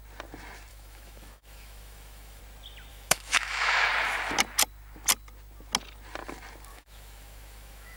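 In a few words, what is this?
rifle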